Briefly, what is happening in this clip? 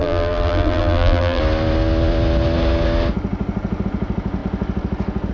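Bajaj Pulsar RS200's single-cylinder engine running while the motorcycle is ridden, heard in several short clips that change abruptly.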